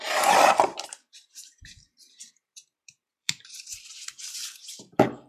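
Trading-card hanger pack's wrapping crinkling as it is handled and opened. A rustle lasts about a second at the start, a second rustle comes near the middle, and there are sharp clicks before it and near the end.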